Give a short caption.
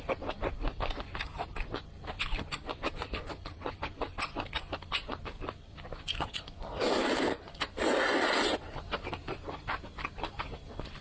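Close-up eating of spicy soup noodles.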